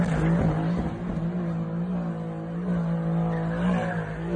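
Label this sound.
sports car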